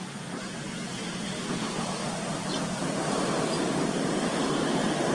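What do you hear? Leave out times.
Steady outdoor rushing noise that grows gradually louder, with no animal calls standing out.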